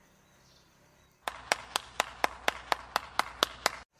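A quick, evenly spaced run of about eleven sharp percussive hits, roughly four a second, starting about one and a half seconds in and cut off abruptly at the end.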